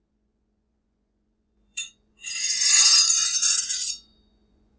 Sound effects > Objects / House appliances
silverware knife light sword shing sounds Heaven feel 10192025
raw recording of silverware knives slide against each other. Create this movie quality sword slide sound.